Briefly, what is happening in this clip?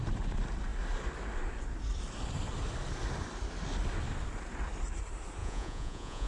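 Wind buffeting the microphone while skiing downhill, with skis hissing and scraping over packed snow in swells as the skier turns.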